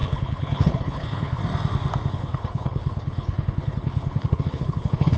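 Small single-cylinder motorcycle engine idling, with a quick, even pulse.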